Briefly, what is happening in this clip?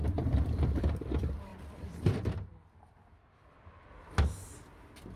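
Wind rumbling on the microphone.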